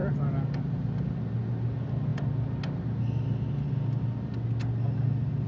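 A few short, sharp clicks and taps from hands working the latches and film mechanism of an open IMAX film camera, over a steady low hum.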